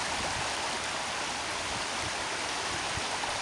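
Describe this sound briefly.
A flooded, swollen stream after a heavy downpour: muddy water rushing in a steady wash.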